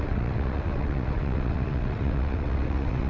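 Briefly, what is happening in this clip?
Waterfall pouring down at close range: a loud, steady rush of falling water, heaviest in the low end.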